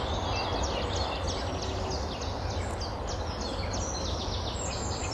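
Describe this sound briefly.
Outdoor chorus of small songbirds, many overlapping chirps and trills.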